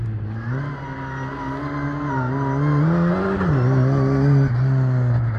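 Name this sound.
car engine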